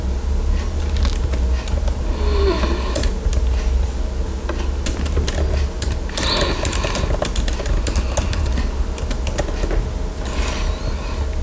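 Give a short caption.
Typing on a computer keyboard: irregular runs of keystrokes while code and git commands are entered, over a low steady hum.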